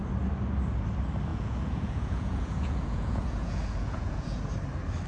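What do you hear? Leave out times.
Road traffic: vehicle engines running nearby with a steady low hum.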